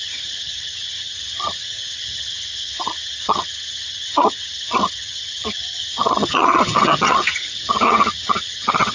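Long-tailed macaques making short grunting calls while feeding, building to a dense burst of chattering about six and a half seconds in, which is the loudest sound. A steady high drone of insects runs underneath.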